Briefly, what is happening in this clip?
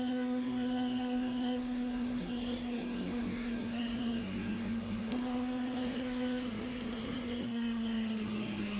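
Honda CBR600RR inline-four engine running at steady cruising revs, heard from the rider's seat with wind noise underneath.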